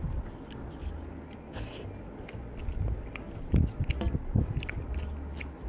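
Close-miked eating sounds: fingers mixing rice with posto on a metal plate and mouth chewing, with scattered small clicks and a couple of louder taps around the middle.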